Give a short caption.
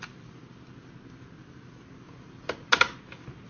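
Sharp plastic clicks and taps from hands pressing and fitting parts on a laptop's plastic bottom case.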